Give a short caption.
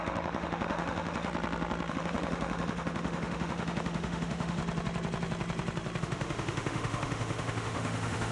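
Bell UH-1D Huey helicopter flying low overhead: the fast, steady chop of its rotor over the turbine's whine, loud throughout.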